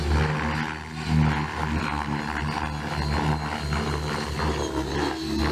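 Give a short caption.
Align T-Rex 600E electric RC helicopter in flight: a steady whine of its motor and spinning rotor blades, swelling and easing a little as it manoeuvres and climbs.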